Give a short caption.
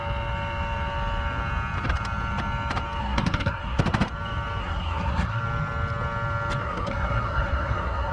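Steady machine hum at several fixed pitches.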